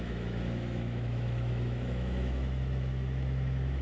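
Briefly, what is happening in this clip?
Peterbilt 379 semi truck's diesel engine running steadily as the loaded tractor-trailer drives slowly past, a loud low drone that wavers as it goes by.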